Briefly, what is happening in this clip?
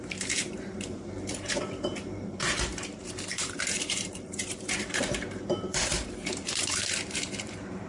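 Eggs being cracked one after another into a plastic mixing bowl.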